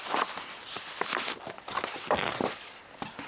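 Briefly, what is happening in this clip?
Scattered light knocks and rustling of handling noise at irregular intervals.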